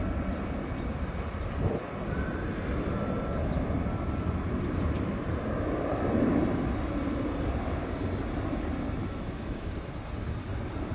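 Boeing 737-300's two CFM56 turbofan engines running at takeoff power during the takeoff roll, heard from afar as a steady rumble that swells about six and a half seconds in. A short thump about one and a half seconds in.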